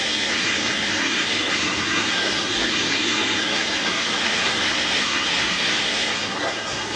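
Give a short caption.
Sawmill head saw running with a steady hum.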